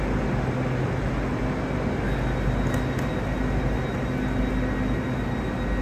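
Steady low mechanical hum of a GWR intercity train standing idle at the platform.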